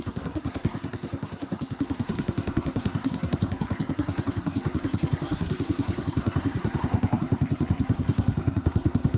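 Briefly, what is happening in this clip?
Pumpboat engine running steadily at cruising speed with an even, rapid beat, towing a small boat along.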